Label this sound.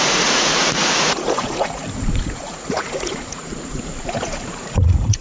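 rain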